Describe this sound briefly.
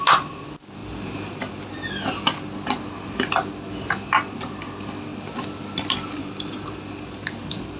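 Clear slime being stretched and squeezed by hand, giving off irregular sharp clicks and pops.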